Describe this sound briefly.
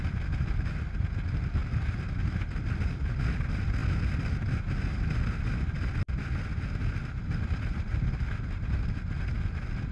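Steady wind rush buffeting the camera microphone on a moving motorcycle, over the drone of a Honda NC700X's parallel-twin engine at cruising speed.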